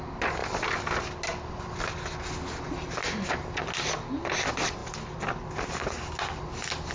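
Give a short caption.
Office room tone.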